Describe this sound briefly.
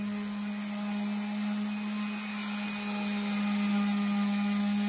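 Electric random orbital sander with an 80-grit 5-inch hook-and-loop disc running steadily while sanding a wooden board: a constant motor hum with the rasp of the abrasive on the wood.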